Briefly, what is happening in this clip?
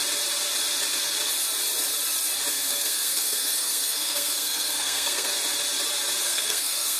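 Large vertical band saw running steadily, its blade cutting lengthwise through wooden boards fed across its table. An even, unbroken noise with a high hiss over a steady hum.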